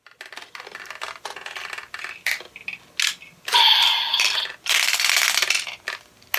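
Hard plastic clicks, clacks and rattling as a DX Evol-Driver toy belt and an Evol Bottle are handled, with a short steady tone about three and a half seconds in.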